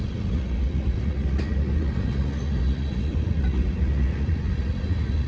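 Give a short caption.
Covered hopper cars of a grain train rolling past, a steady low rumble of steel wheels on rail.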